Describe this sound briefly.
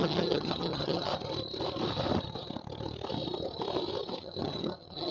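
Tie-on flat mask welding machine and its conveyor running: a continuous mechanical clatter of rapid clicks with a steady high-pitched whine over it.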